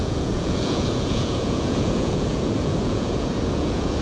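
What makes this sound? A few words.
surf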